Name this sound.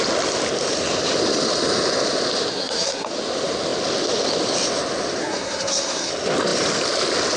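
surf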